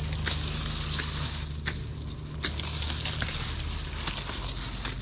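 Brush being cleared with a parang: irregular sharp cracks and snaps of cut branches and twigs, about one or two a second, over a steady low rumble and a steady high hiss.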